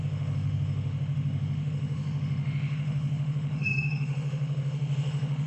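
Steady low hum with a slight regular pulsing, and faint chalk strokes on a blackboard, with a brief high squeak about three and a half seconds in.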